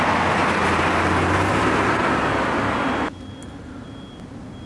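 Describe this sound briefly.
Street traffic: a motor vehicle running close by with engine hum and road noise, slowly fading. After a sudden cut there is quiet street ambience with a faint high beep repeating.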